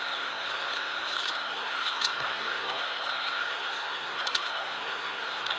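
Via ferrata gear clinking: short metallic clicks and rattles in a few small clusters, the loudest about one and a half seconds in, as carabiners and gloved hands move on the steel cable and iron rungs. A steady rushing hiss lies underneath.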